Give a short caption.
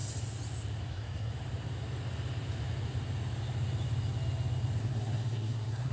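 EMD GT42ACL diesel-electric locomotive approaching and passing with a container train, its low engine drone growing steadily louder.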